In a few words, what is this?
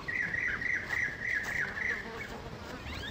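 birds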